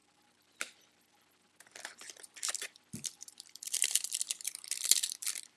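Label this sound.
foil wrapper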